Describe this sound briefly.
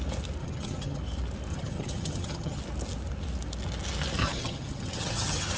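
Wet soapy paste of baking soda and toilet-bowl cleaner being squeezed and worked by hand: faint soft crackles and squelches.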